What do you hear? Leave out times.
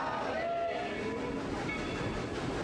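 Coal-fired steam train rolling along: a loud, steady train noise.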